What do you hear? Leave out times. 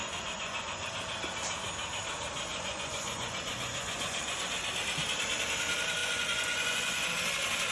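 Traxxas Ultimate RC Hauler truck running steadily as it drives across a hard floor.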